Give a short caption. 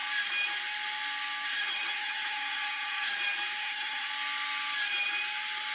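Piranha CNC router cutting into a wooden board.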